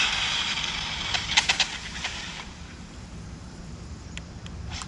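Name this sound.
RC car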